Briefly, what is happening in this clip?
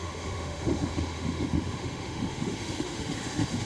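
Kubota DC-93 rice combine harvester running steadily under load while cutting rice, a constant mechanical drone from its engine and threshing machinery, with a few short low thumps.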